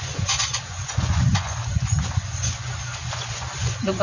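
Ceramic tableware and plastic bubble wrap being handled close by: a few sharp clicks and clinks, the clearest about half a second in, over a low steady hum.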